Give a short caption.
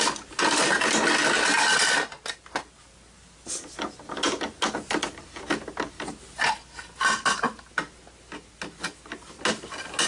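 Plastic clicking, rattling and scraping from a hand working a toy garbage truck's rear loader and small plastic bins, in irregular spells with brief pauses between them.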